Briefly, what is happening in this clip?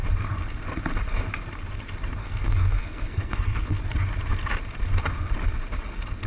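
Mountain bike ridden fast down a dusty, rocky singletrack, heard from a camera on the handlebars: wind rumble on the microphone, with tyre noise on dirt and stones and the bike rattling and knocking over the rough ground.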